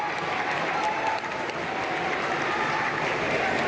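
An audience applauding, with a few voices faintly heard under the clapping.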